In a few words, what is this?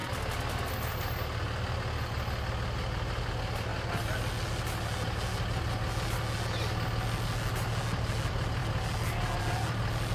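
truck engine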